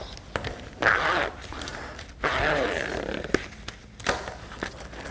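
The two halves of a large molded-plastic zipper, with no slider on it, being pulled apart by hand. The teeth unmesh in a few short bursts, with canvas tape rustling between them.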